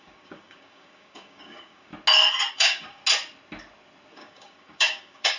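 Dishes and glassware clinking and clattering as they are lifted out of an open dishwasher's racks. A few light taps come first, then a loud run of clatters about one and a half to three seconds in, then two sharp clinks near the end.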